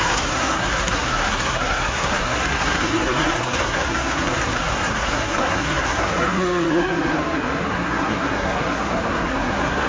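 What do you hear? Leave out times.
1999 Ford Mustang SVT Cobra's 4.6-litre DOHC V8 running hard, heard from inside the cabin, loud throughout.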